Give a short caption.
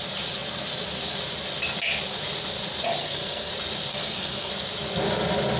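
Ground paste of shallot, garlic, red chilli and tomato frying in hot oil in a pan, sizzling steadily as it is stirred with a spatula.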